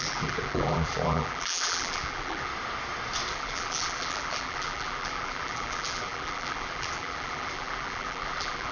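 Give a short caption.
Small clicks and taps of clear plastic card holders being handled, over a faint steady hum.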